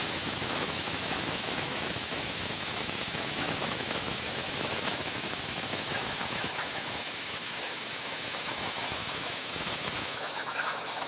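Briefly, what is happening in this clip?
Hypertherm plasma cutter's arc cutting steel plate on a CNC table: a loud, steady hiss with a high whine on top.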